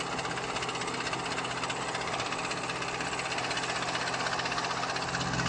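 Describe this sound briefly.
A JCB backhoe loader's diesel engine runs steadily while the backhoe arm digs and loads gravel.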